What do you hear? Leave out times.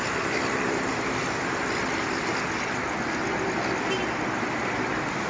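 Steady outdoor traffic and wind noise, an even hiss.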